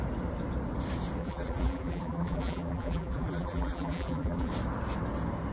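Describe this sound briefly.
Pencil scratching faintly on paper while drawing, in runs of short strokes with pauses between, over a steady low room hum.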